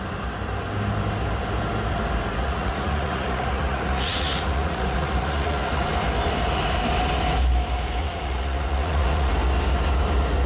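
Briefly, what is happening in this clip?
Norfolk Southern diesel freight locomotives running past.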